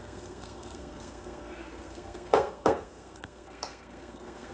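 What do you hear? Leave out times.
Metal utensils clinking and scraping against a plate and a stainless steel pan of shepherd's pie, in short spells of clatter with a few louder knocks, as food is served out with a spatula.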